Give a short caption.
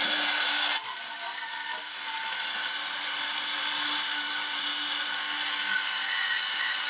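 Electric coffee grinder grinding beans for filter coffee.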